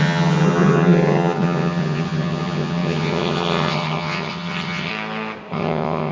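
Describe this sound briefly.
Rally car engine at full throttle as it accelerates through the bends and passes.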